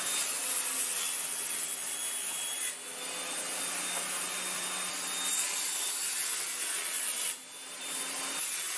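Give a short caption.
Wood being sawn.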